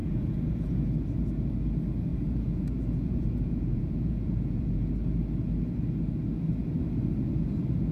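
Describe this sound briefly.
Cabin noise of a Boeing 737-800 in flight: the steady, low roar of its jet engines and the airflow over the fuselage, unchanging throughout.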